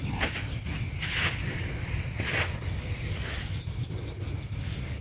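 Field crickets chirping in short, high, repeated pulses that cluster more thickly about four seconds in, with a few soft swishes of a stick sweeping through grass.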